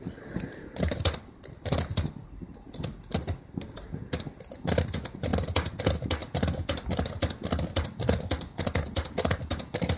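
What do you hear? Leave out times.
Typing on a Dell Latitude E7440 laptop's keyboard: rapid runs of key clicks broken by several short pauses.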